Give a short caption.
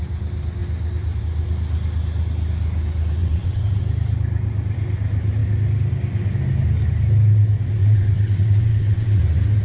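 Diesel engine of a GE Genesis P32AC-DM locomotive pushing a Metro-North push-pull commuter train out of the station, with the coaches' wheels running on the rails.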